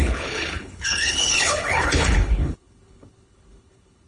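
A door creaking open with a squealing creak that bends up and down in pitch, then cuts off suddenly a little before three seconds in.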